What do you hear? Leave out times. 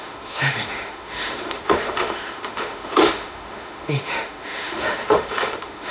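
Hands and feet landing on foam floor mats during burpees: about six knocks at uneven intervals.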